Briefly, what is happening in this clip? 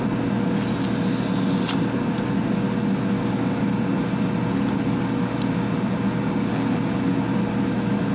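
Steady low mechanical hum with a thin held tone in it, like a fan or small motor running in the room, broken by a few faint clicks.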